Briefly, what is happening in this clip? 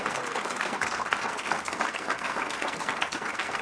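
Audience applauding.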